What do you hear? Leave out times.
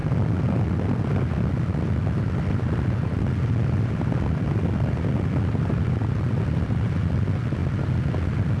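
Steady low rumble of road and wind noise from a car travelling at high speed, close to 95 mph.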